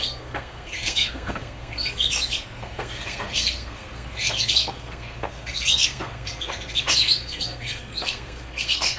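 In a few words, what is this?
bird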